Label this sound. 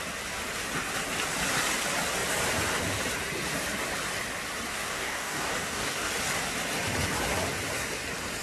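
sea waves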